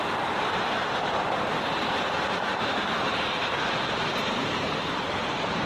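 Steady jet roar of a Boeing 767 rolling along the runway, heard from a distance, with wind buffeting the microphone.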